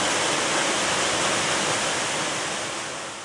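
Steady rushing of a waterfall over a 12-metre drop, an even hiss that fades out near the end.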